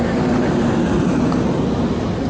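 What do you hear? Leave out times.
NJ Transit electric passenger train of Comet coaches rolling past along the platform: steady rumble of wheels on rail with a few clicks.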